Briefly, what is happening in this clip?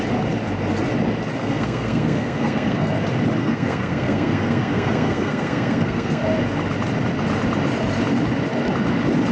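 Electric train running at speed, heard from inside the front car: a steady rumble of wheels on rails with a rapid patter of fine clicks.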